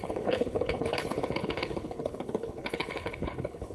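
Skateboard wheels rolling over brick pavers: a steady rumble with a dense clatter of clicks as the wheels cross the joints between the bricks.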